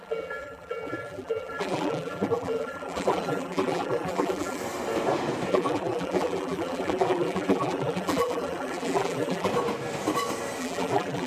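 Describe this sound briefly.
Electric commuter train passing through a level crossing.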